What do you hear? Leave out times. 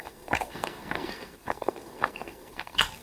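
Close-miked chewing of a mouthful of fried cheese snack: crisp crunches with wet mouth sounds and scattered sharp clicks throughout.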